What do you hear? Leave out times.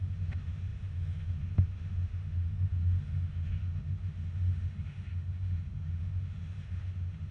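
Steady low rumble of wind and road noise on a GoPro moving along a road.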